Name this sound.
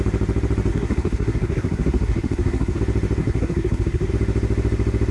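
motorcycle engine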